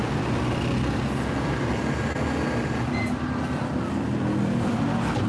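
Steady road traffic noise from passing vehicles, with a short high beep about three seconds in and a sharp click near the end.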